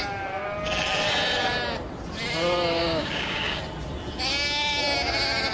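Sheep bleating repeatedly: about four drawn-out bleats with short gaps, the one in the middle noticeably lower in pitch.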